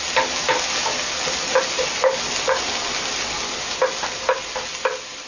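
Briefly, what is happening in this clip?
Chopped green onions sizzling in oil in a nonstick frying pan while being stirred, with frequent clicks and taps of the stirring utensil against the pan.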